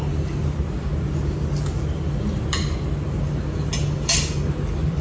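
Metal forks and a spoon clinking and scraping against ceramic plates a few times, the loudest clink about four seconds in, over a steady low hum.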